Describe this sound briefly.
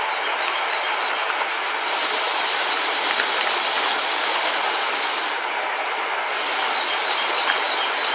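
Water rushing over a rocky riffle in a bayou, a steady even rush.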